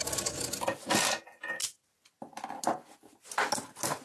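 Metal clinks and knocks as a three-jaw gear puller and the wheel clamp it has just pulled are lifted off the grinder's motor shaft and handled on a wooden workbench. The knocks come one at a time with short pauses, the sharpest near the end.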